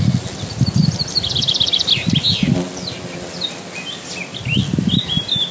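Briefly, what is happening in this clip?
Small birds singing.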